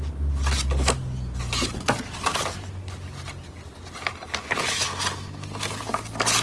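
Paper and cardstock being handled: irregular rustling and crinkling, with light taps, as journal pages and a folded card are opened and turned.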